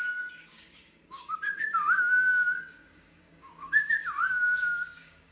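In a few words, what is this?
cockatiel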